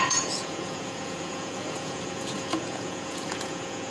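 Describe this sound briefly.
A spatula and cup clinking against a steel pot of milk on the stove.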